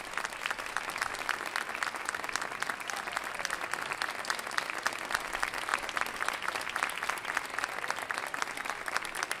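Audience applauding a finished performance by a wind band: steady, dense clapping from many hands.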